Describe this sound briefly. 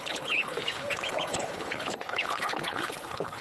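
Many ducklings peeping constantly, with short high peeps overlapping throughout, and water splashing in the tub as they are put in and paddle about.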